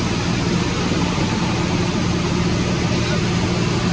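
Steady drone of a single-engine light airplane's engine and propeller in flight, heard from inside the cabin.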